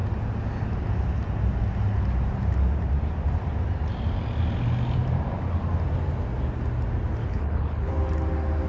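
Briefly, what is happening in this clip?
Steady low rumble of road traffic.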